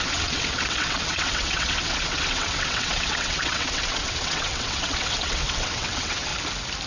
Tianfu Rd., Sanxia Dist. - The sound of water
The sound of water
Sony PCM D50